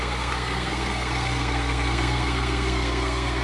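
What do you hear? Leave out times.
Semi truck's diesel engine idling steadily.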